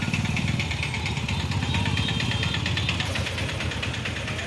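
A motor vehicle's engine running close by, a steady rapid pulsing, amid street traffic.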